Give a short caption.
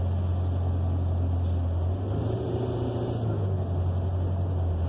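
Inside a moving New Flyer XN40 city bus: its Cummins Westport L9N natural-gas engine and Allison automatic transmission drone low under road rumble, the pitch stepping up and down several times as the bus speeds up and slows.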